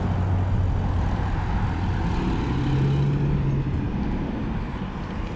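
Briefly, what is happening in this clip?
Continuous wind rumble on the microphone of a bicycle-mounted camera while riding.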